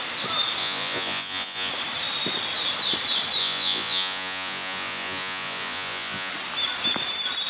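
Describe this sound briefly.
Several wild birds singing in woodland, with repeated high chirps and short rapid trills over faint outdoor ambience.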